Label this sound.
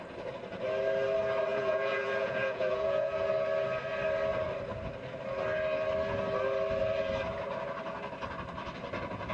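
steam train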